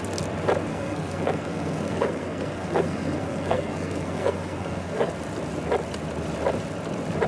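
Inside a car driving in the rain: a steady low engine and road hum with the hiss of rain, and a regular tick about every three-quarters of a second.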